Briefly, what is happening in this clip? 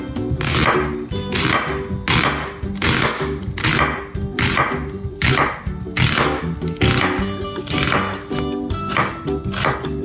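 Chef's knife slicing a white onion on a bamboo cutting board.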